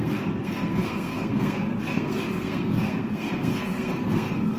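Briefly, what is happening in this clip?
Ferguson TO-30 tractor engine being cranked over by its starter, a steady churning with a regular beat, without catching.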